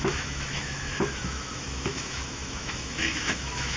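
A few light, sharp clicks about a second apart, the loudest near the start, as hands work a raw chicken on a wooden cutting board, over a faint steady low hum.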